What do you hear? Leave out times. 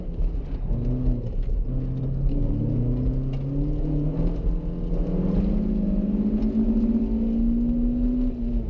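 Honda CRX's engine, heard from inside the cabin, pulled hard and let off again and again.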